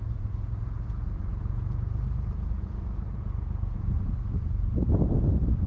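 Steady low rumble of a running engine.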